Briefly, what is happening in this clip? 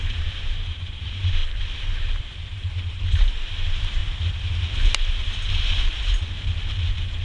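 Wind buffeting the microphone of a helmet camera on a fast mountain-bike descent, a steady rumble over the noise of the tyres on a dirt trail.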